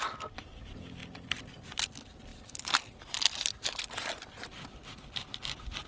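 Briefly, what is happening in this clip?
Kitchen knife cutting an onion and a bell pepper on a wooden cutting board: irregular sharp knocks of the blade on the board.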